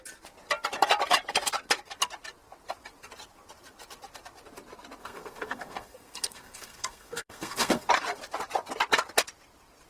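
Rapid metallic clicks and rattles of hand tools working on an air-cooled VW Beetle engine's painted sheet-metal tinware, in two dense bursts: one about a second in and another near eight seconds.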